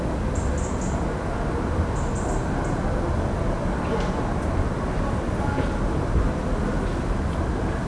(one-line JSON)
{"title": "Montpelier train station, St Andrews, Bristol, UK - Montpelier train station at dusk", "date": "2020-08-27 20:25:00", "description": "Ambient sounds of a small train station, birds chirp, distant cars are heard, and sometimes the sounds of people walking over the metal bridge that crosses over the track, two trains come in (train 1 at 3:05 and train 2 at 17:12)\nRecorded with Roland R26 XY + Omni mics, only edit made was fade in/out", "latitude": "51.47", "longitude": "-2.59", "altitude": "43", "timezone": "Europe/London"}